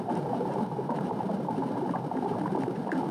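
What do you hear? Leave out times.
Underwater ambience: a steady watery rush with gurgling and fine crackle.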